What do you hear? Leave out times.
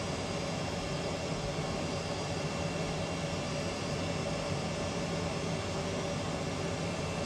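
Boeing 747 jet engines running at low taxi thrust, heard inside the cockpit as a steady noise with a thin, high whine held over it.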